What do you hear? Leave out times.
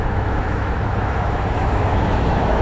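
Steady low rumble of road traffic.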